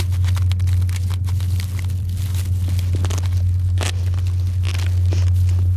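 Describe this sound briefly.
Hedgehog scrabbling on a kitchen scouring sponge: a run of small crinkling scratches over a steady low hum.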